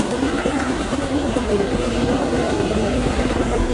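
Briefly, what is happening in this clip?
Amtrak Auto Train's long string of enclosed autorack cars passing: a steady rolling rumble of steel wheels on rail that holds at an even level throughout.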